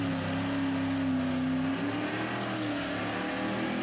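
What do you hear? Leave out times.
Holden V8 engine of a VN Commodore wagon held at high revs through a burnout, the rear wheels spinning on the bitumen. The engine pitch wavers up and down as the throttle is worked.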